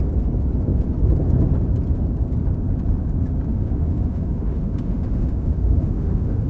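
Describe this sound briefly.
Steady low rumble of a car driving.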